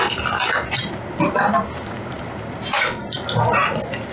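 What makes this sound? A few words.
card pack wrapper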